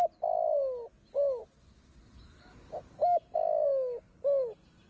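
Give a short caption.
Spotted dove cooing.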